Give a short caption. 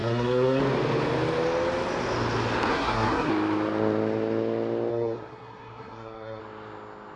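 Car engines revving hard as cars accelerate away along a street.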